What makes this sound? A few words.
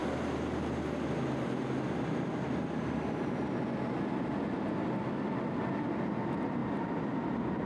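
subway train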